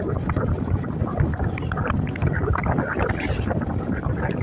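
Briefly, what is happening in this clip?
Wind buffeting the microphone of a moving motorcycle, with the engine and road noise running underneath in uneven gusts.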